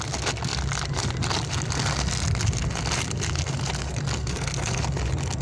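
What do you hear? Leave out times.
A clear plastic bag crinkling and rustling as it is handled and torn open, irregular crackles throughout, to unpack a new universal joint.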